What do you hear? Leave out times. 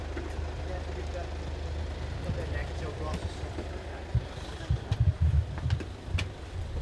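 Mercedes-Benz V-Class van idling with a steady low hum.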